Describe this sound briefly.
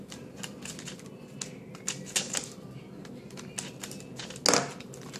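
Irregular small clicks and taps as fingers work laptop SO-DIMM memory modules out of and into their slots and press on the slot clips and casing of an Acer Aspire TimelineX laptop, with a few sharper snaps, over a steady low hum.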